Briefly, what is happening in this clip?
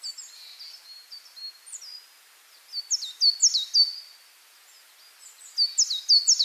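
Small songbirds singing.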